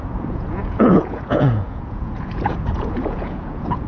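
Wind noise on the microphone and water around an inflatable kayak on the river. About a second in come two short, loud cries, each falling in pitch.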